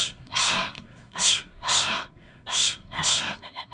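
People breathing hard and in rhythm, with about six sharp, loud, hissing breaths spaced roughly two-thirds of a second apart.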